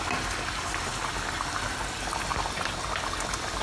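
Chicken curry sauce bubbling and popping as it simmers in a pan, with a steady fizz and scattered small pops. A wooden spoon is stirring through it, with a louder rush near the end.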